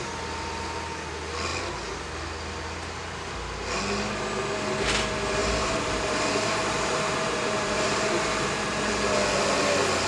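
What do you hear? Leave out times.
Cat D6K crawler dozer's diesel engine running at low speed.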